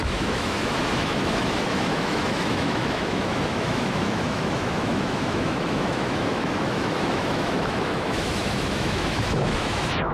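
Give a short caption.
Whitewater rapids rushing loudly and splashing around a whitewater kayak, heard close up from the boat.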